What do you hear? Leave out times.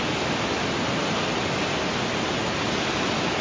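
Steady rushing of a river in flood, its muddy water surging high.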